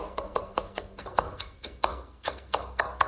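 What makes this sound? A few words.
knife chopping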